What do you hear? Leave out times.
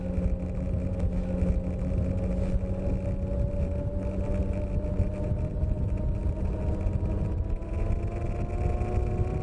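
Snowmobile engine heard from on board a moving sled, over the rumble of the machine running along the trail.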